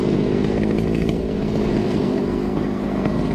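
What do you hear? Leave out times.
Top-handle chainsaw revving and cutting.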